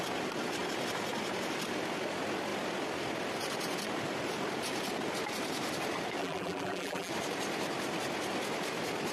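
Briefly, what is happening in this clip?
A folding hand saw rasping through a thin wooden pole, with scrapes, clicks and knocks of poles being handled, over the steady rush of a stream.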